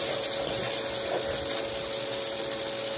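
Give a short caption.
Vacmaster vacuum cleaner running steadily while its clear plastic wand sucks up coins, beads, sequins and pull tabs from a tub, the small hard pieces rattling and clicking up through the tube.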